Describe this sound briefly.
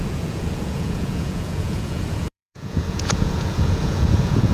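Steady low road-traffic rumble.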